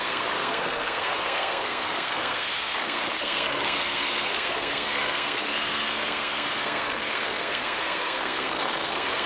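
Motorcycle riding steadily at road speed: loud wind rush on the microphone mixed with the engine's steady drone.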